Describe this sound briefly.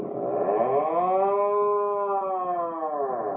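Atlantic puffin calling: a low, rough growl.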